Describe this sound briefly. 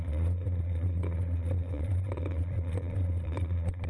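Loud, steady low rumble from a bicycle in motion, picked up by a seat-post-mounted GoPro Hero 2: wind and road vibration through the camera mount.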